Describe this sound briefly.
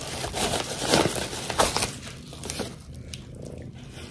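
Paper mailer envelope being handled and torn open by hand.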